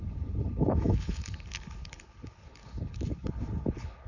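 Wind rumbling on the microphone, with scattered rustles and clicks of handling, and a brief voiced sound about a second in.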